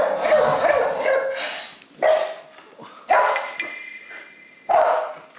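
Dalmatian barking: a quick run of barks, then three single barks spaced about a second apart.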